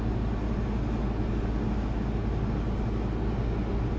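Steady low background hum of room tone, even throughout, with no handling noises or other distinct sounds.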